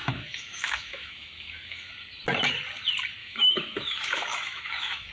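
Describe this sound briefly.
Water being ladled and vegetables rinsed by hand in a plastic basin of water: scattered splashes, drips and sloshing.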